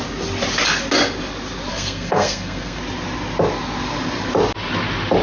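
Meat cleaver chopping braised pig head meat on a cutting board: about five sharp single chops, roughly a second apart.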